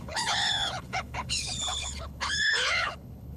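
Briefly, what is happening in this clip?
Gulls calling repeatedly around the hand-held food, many short harsh calls overlapping.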